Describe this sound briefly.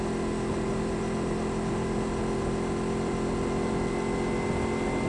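Kawasaki Ninja 300's parallel-twin engine running at a steady cruise, its note drifting slowly up and down with small changes in throttle, over a constant rush of wind and road noise.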